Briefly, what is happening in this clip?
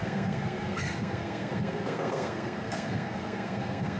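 A steady low rumble runs throughout, with a few short brushing scrapes and knocks from a broom sweeping the floor.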